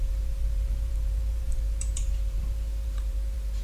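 Steady electrical hum and hiss with a thin constant tone: the noise floor of a cheap Trust Starzz electret USB microphone, whose noise level its owner calls a bit high. A few faint clicks come about two seconds in.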